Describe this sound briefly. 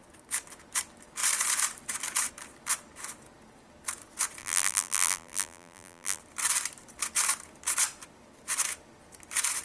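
A loosely tensioned 54.6 mm Fangshi Shuang Ren 3x3 speedcube turned fast in a solve: runs of quick plastic clicking and rattling turns with short pauses between them.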